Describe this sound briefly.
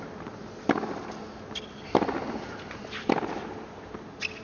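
Tennis ball struck back and forth in a long baseline rally on a hard court.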